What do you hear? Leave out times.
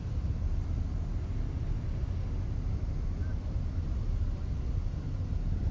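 Steady low rumble of a bus's engine and tyres on the road, heard from inside the passenger cabin.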